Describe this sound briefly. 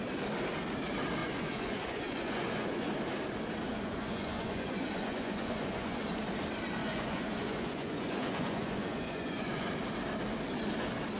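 Coal train's hopper cars rolling past: steady rumble of steel wheels on rail, with rhythmic clickety-clack over the rail joints and faint wheel squeal here and there.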